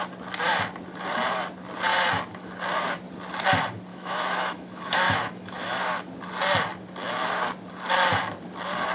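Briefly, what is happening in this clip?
Plastic toy excavator pushed back and forth by hand, its tracks and gears whirring and rattling with each stroke.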